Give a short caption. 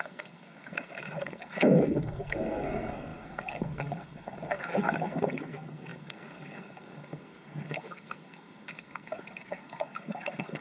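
Water sloshing and gurgling around a GoPro camera housing during a swim, with many scattered small clicks.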